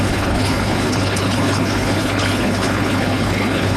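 Steady low machinery hum. About three and a half seconds in, a welding arc strikes with a sudden loud crackling hiss as a tack weld is started on a pipe flange.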